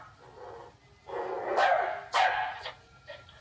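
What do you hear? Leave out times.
Dog barking repeatedly, with sharp barks coming in quick groups of two or three.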